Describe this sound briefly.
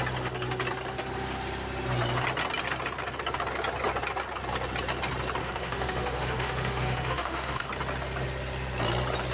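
Komatsu bulldozer's diesel engine running steadily under load.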